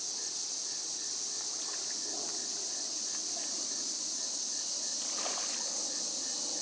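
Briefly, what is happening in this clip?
Steady, high-pitched insect chorus.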